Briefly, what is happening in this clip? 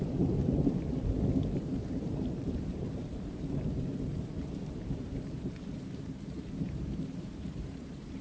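Thunderstorm.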